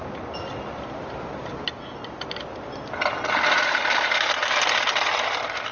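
Steel floor jack: a few metallic clicks from the jack and its handle, then the jack rolled out across asphalt on its wheels, a loud grinding rattle lasting about three seconds that stops abruptly.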